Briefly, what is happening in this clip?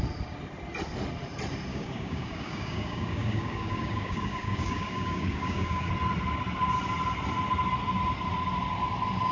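Sydney Trains Waratah double-deck electric train running past along a curved platform.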